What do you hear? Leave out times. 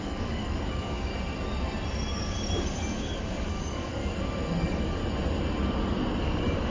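381 series electric limited express train running into a station and slowing toward a stop. The steady rumble of wheels and running gear carries thin, high squealing tones from the wheels and brakes.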